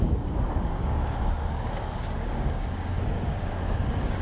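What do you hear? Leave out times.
Vehicle driving on wet pavement.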